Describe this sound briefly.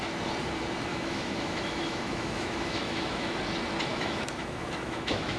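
R142A subway train approaching slowly: a steady rumble and hum, with sharp wheel clicks over the rail joints scattered throughout.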